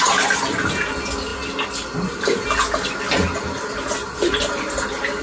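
Water splashed by hand at a sink, a quick rinse of the face after shaving, in scattered small splashes and drips.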